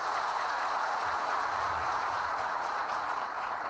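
A large audience applauding: dense, even clapping that stops as the speech resumes.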